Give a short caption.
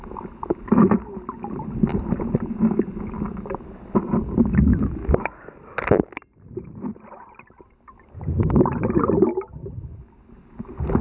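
Muffled underwater sound of river water rushing and gurgling around a camera held beneath the surface by a swimmer, swelling and fading in irregular surges as it moves through the water.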